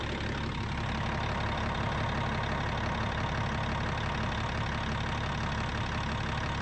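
Caterpillar 740 articulated truck's C15 diesel engine idling steadily, with a thin steady whine over it, running so its A/C system can take a refrigerant charge.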